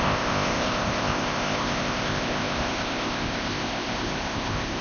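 Steady rushing of a river pouring over a waterfall and through rapids.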